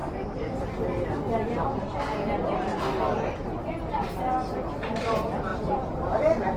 Soundscapes > Urban
AMB EXTERIOR terraza heladeria frente iglesia Peniscola Viva los novios 250607
Exterior ambience having a drink in a bar, next to Peñíscola's church (next to the castle). The family of the bride aproaches and takes a seat during the recording, then, someone yells "VIVA LOS NOVIOS!". Recorded using the interanal mics of the Sony PCM M10 (with Rycote windfur), hidden inside a backpack, with capsules/fur poking out. You can hear me and my family speaking in a closer term, mixing English and Spanish languages.
heladeria, crowd, sillas, vivalosnovios, peniscola, bar, jaleo, field-recording, exterior, people, ambience, gente, walla, boda